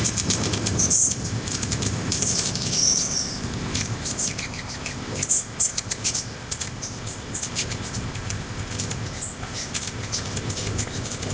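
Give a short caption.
Many hummingbirds squeaking and chittering in short high bursts while whirring around a nectar feeder, fighting over the feeding ports. A steady hiss of monsoon rain runs behind them.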